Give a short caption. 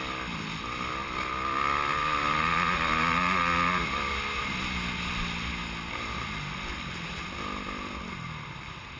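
Honda CRF250R's single-cylinder four-stroke engine revving hard and backing off over and over as it is raced, heard up close from a camera mounted on the bike.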